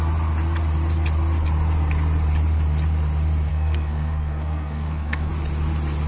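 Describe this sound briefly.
Insects, crickets among them, chirping steadily in the background.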